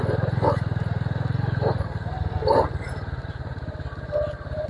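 Motorcycle engine running at low speed on a rough dirt track, its exhaust pulsing steadily; the engine gets quieter about two seconds in.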